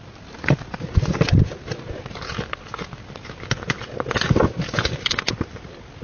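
Small plastic Transformers figure being twisted from car mode into robot mode by hand: faint scattered clicks and knocks of its plastic parts, thickest between about three and a half and five and a half seconds in.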